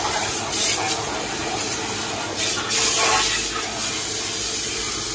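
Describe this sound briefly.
Pressure washer jet spraying water onto a car's body: a continuous hiss of spray that swells and dips as the nozzle moves over the surface.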